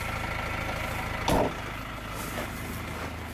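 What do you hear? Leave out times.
GAZelle van's Cummins diesel engine idling steadily, with scattered clicks and knocks over it.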